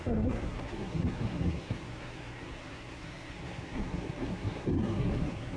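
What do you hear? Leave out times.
Thunder over steady heavy rain.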